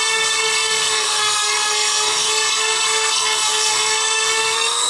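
EzzDoo rotary tool with a diamond bit running at high speed, grinding a chainsaw chain's cutter tooth that has its tip worn away. The motor's steady whine rises a little in pitch near the end.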